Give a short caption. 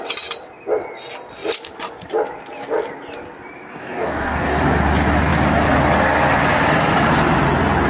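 Cast-iron drain grate and its lifting hooks clanking as the grate is lowered and set into its frame: a string of sharp metallic knocks with a ringing tone.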